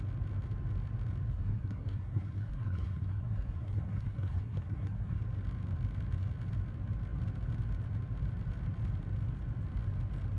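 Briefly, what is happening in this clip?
Steady low rumble heard inside the cabin of a Boeing 737-700 on the ground, from its CFM56-7 engines and the rolling aircraft, with a faint steady whine above it.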